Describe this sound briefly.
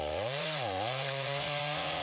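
Stihl two-stroke chainsaw cutting through a fallen tree limb. The engine runs at high revs.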